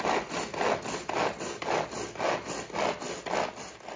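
Royal Prince hand-operated food chopper being worked with quick, even strokes, about two or three a second, its blades chopping boiled eggs and carrot. The strokes stop just before the end.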